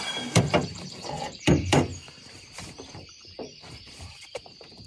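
A few sharp knocks and thumps as a just-caught small bass is handled in the boat to be measured; the loudest two come close together about two seconds in, with faint rustling between.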